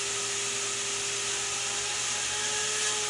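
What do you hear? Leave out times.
A steady motor hum with a high whine that wavers slightly in pitch, running without a break.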